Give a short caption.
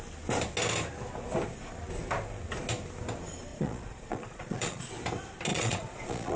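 Wooden stick stirring and beating thick finger-millet dhido in a metal karahi.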